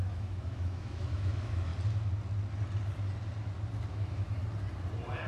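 A pack of IMCA Modified race cars running together around a short oval, their engines making a steady low drone. A voice comes in near the end.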